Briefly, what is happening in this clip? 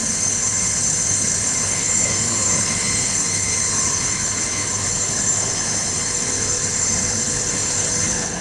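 Tornos Deco 13a Swiss-type CNC lathe running: a steady high-pitched whine made of several tones over a hiss of spraying coolant.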